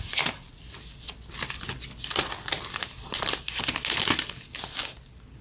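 Clear cellophane sleeve crinkling in the hands as it is handled and pulled open, in irregular short crackles, busiest about two to four and a half seconds in.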